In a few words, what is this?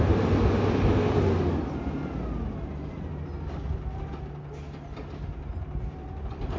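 garbage truck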